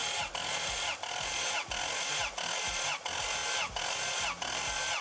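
Starter motor cranking a Lexus IS300's six-cylinder petrol engine with its spark plugs out, a steady whirring with a regular pulsing rhythm, during a compression test as the gauge pressure builds on cylinder 5.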